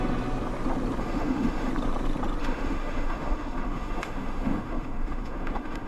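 Mobility scooter travelling along a trail: a steady mechanical running noise from its motor and wheels on the surface, with one sharp click about three and a half seconds in.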